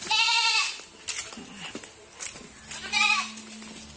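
Young goat bleating twice: a high call about half a second long near the start, and a shorter one about three seconds in.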